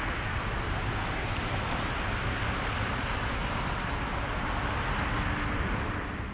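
Boeing 757-200 freighter's jet engines at climb thrust, heard from the ground as a steady rushing roar while the aircraft climbs away after takeoff; the sound fades out sharply near the end.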